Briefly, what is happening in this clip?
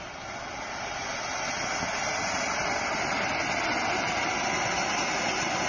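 Large matka anar, a clay-pot fountain firework, hissing as it sprays a tall column of sparks.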